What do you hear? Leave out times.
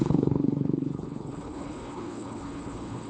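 Engines of heavy vehicles and motorcycles passing on a steep winding mountain road: diesel bus and truck engines with motorcycles among them.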